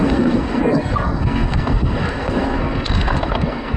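Wind buffeting the microphone and a steady low rumble of riding a mountain bike over a rough surface, with scattered sharp rattling clicks.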